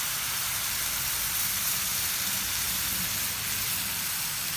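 Fish sauce and cold water just spooned into a hot frying pan of browned round scad, sizzling with a steady hiss as the braise begins.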